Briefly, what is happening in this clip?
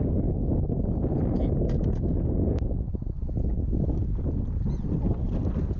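Strong wind buffeting the microphone over choppy open water, a loud steady low rumble with no let-up.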